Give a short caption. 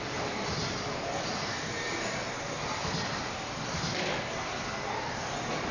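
Electric RC off-road buggies of the 13.5-turn brushless class running on an indoor dirt track.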